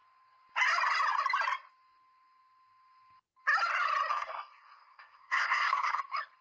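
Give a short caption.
Domestic turkeys gobbling.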